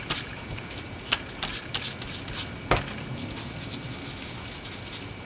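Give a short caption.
Small archival ink pad being dabbed and rubbed along a paper strip on a craft mat.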